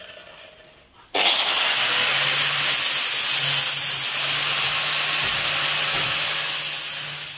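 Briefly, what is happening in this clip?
Angle grinder cutting steel square tube.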